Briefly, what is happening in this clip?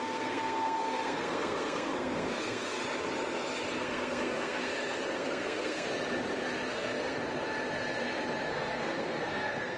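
Airbus A320-family jetliner's turbofan engines at takeoff power during the takeoff roll: a loud, steady rush with a high whine that stays level throughout.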